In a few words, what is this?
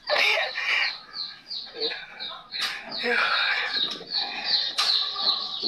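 bird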